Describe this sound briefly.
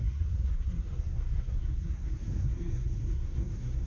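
Street ambience: a steady low rumble of road traffic with a constant hum, and no sudden events.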